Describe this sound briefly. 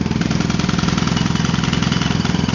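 Jackhammer running continuously, heard close up: a rapid, steady hammering with a strong low hum.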